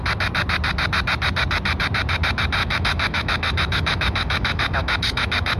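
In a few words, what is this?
spirit box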